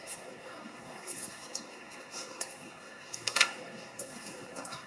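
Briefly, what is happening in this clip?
Scattered sharp clicks and light taps, about half a dozen at irregular intervals, as a new tip seal strip is worked into the spiral groove of a scroll pump's scroll plate with gloved fingers and a wooden dowel.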